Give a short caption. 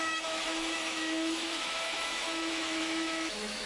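Electric router running at speed, cutting along the edge of a solid pine tabletop: a loud, steady whine.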